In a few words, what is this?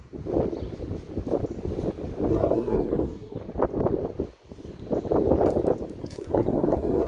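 wind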